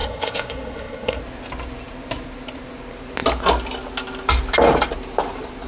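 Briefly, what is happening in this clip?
Scattered clicks and knocks of plastic and metal parts being handled and pried while an internal piece is worked free of a VCR/DVD combo unit's chassis.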